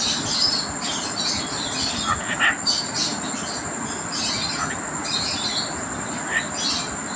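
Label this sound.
cockatiel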